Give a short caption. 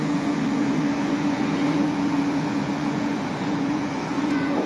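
Scania street sweeper truck working: a steady hum from its engine and suction fan, holding one pitch, over the rushing of its sweeping brushes.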